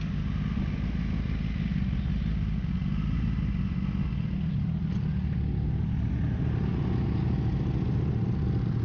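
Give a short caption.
Motocross dirt bike engines running under race throttle, with engine pitch rising and falling as the bikes rev.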